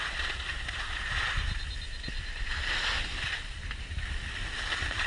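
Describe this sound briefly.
Skis or a snowboard sliding down a groomed piste.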